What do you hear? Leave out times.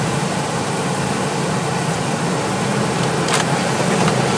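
Mazda RX-8's twin-rotor Wankel engine idling steadily, heard from inside the cabin as a low hum while waiting at the drag-strip start line.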